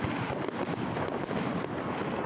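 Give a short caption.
Many fireworks and rockets going off at once: a dense, unbroken crackling and banging with no pause.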